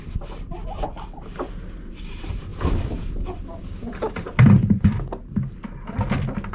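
Domestic chickens clucking softly among rustling and clicking, with a loud low thump about four and a half seconds in.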